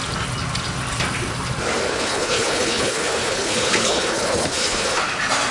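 Tap water spraying onto noodles in a plastic colander. About two seconds in it gives way to a steady kitchen machine hum with a few metal clanks.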